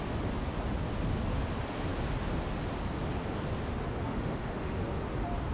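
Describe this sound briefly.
Steady, loud rush of a tall waterfall: an unbroken wash of falling water.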